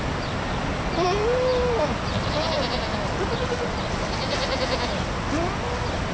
Lukezi, Grobnik, goats and lambs
Goats and lambs, river in background..
6 June 2010, ~19:00